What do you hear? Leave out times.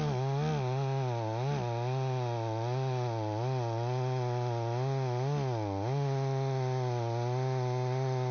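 Stihl 044 two-stroke chainsaw cutting into a fallen tree trunk.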